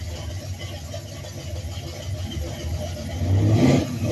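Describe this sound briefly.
Freshly built, fuel-injected Ford Cleveland V8 with a long-duration cam running on its first heat cycle.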